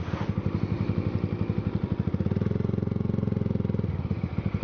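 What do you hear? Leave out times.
Yamaha sport motorcycle's engine running at low revs, the pitch dropping and picking up again several times as the throttle is eased and reopened at walking pace.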